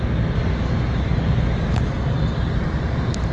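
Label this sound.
airport ambience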